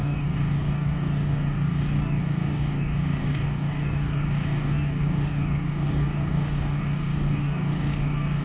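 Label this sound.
engine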